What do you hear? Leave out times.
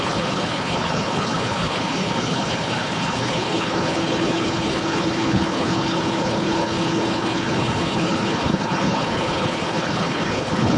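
Forklift engine running steadily.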